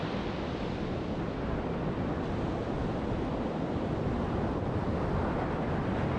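Steady rushing of wind buffeting the microphone, mixed with the wash of surf.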